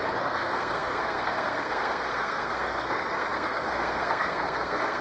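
Audience applauding: many hands clapping in a steady, dense stream.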